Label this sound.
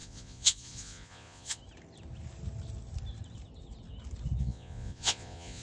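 twigs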